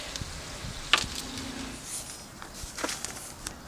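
Footsteps and rustling foliage as someone walks through a garden, heard as a few scattered sharp crunches over a quiet outdoor hiss, with a brief low hum about a third of the way through.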